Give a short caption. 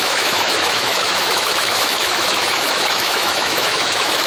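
Small creek rushing and babbling steadily, an even, unbroken splash of flowing water.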